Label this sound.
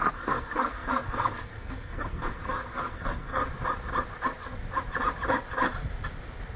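jeweler's saw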